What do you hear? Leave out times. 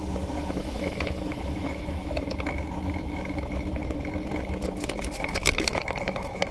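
Riding noise from a mountain bike on a road, picked up by a camera mounted on the bike.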